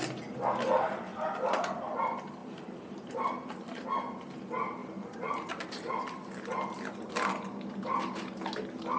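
A Doberman chewing and mouthing a whole raw chicken: wet chewing and smacking about three times a second, with a few sharp crunches.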